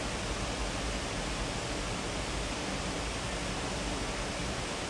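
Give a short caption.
Steady, even rush of water from Shiraito Falls, a wide curtain of many thin falls pouring off a cliff, mixed with the shallow rocky stream flowing below it.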